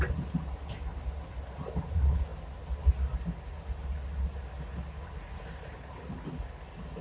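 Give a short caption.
Hong Kong Light Rail car running along the track, heard from inside the rear cab: a continuous low rumble broken by irregular thumps and rattles, with a faint steady hum and a few small clicks.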